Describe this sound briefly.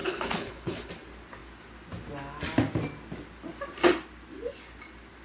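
Knocks and clinks of an amber glass cooking pot and its cardboard box and insert being handled as the pot is unpacked.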